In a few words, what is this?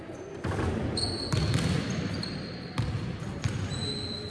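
basketball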